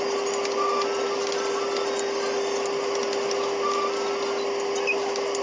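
A steady hum on a single unchanging pitch, like a running appliance or electrical hum, with a few faint light ticks.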